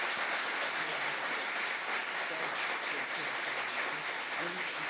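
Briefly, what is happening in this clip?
Audience applauding.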